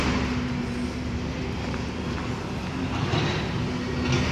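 Heavy construction machinery engine running steadily, a constant low rumble with a hum at a fixed pitch.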